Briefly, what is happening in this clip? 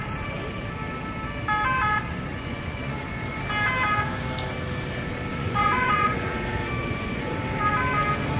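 French two-tone emergency-vehicle sirens (deux-tons) alternating between a high and a low note.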